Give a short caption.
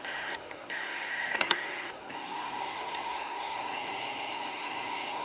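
Transformer-type soldering gun buzzing with its trigger pulled as it heats a heat sink's solder joint: two short buzzes.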